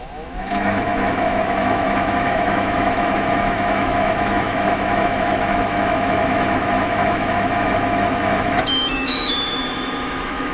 multi kitchen machine
Raw multifunction kitchen machine sound from start to finish, on/off clicks and iddle beep sound. Captured in a middle size kitchen (some reverb) with zoom H4n. Normalized/render in Reaper.